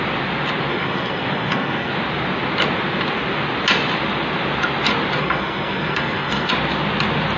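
Steel spanner clicking against a nut on a lathe as it is fitted, turned and re-seated to tighten the nut: a scattered run of light metallic ticks, with one sharper click about three and a half seconds in, over a steady hiss.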